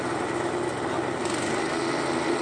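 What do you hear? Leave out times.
Small 7.5 HP petrol engine running steadily, driving a feed chopper.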